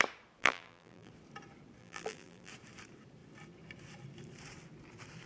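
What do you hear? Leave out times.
Hatchet knocking a wooden stake into the ground.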